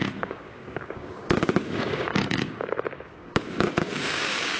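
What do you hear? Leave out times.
Heron Professional Powerbox 1 fireworks compound, four linked 25 mm batteries firing: many sharp shots and shell bursts in quick succession over a steady crackle.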